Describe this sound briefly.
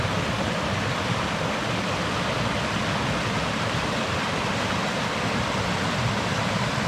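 Spring-fed mountain stream rushing over small rocky cascades.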